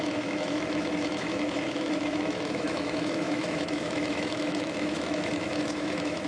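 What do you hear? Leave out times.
Solna D300 printing press running, a steady mechanical drone with a strong constant hum and fast faint ticking from its gears and rollers.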